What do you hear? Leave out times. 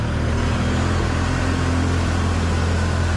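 Can-Am 1000 ATV's V-twin engine running steadily under way, its note rising and falling several times with the throttle, over a haze of wind and trail noise.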